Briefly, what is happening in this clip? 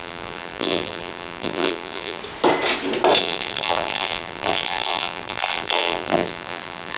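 Kitchenware being handled.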